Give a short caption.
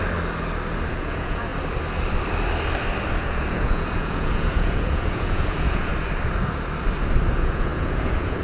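Steady low rumble of a vehicle moving through street traffic, with engine and road noise and motorcycles riding close alongside.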